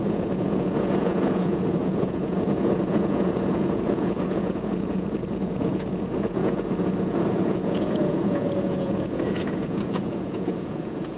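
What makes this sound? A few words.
car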